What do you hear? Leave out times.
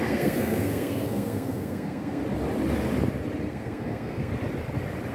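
Street traffic, with city buses and cars driving past.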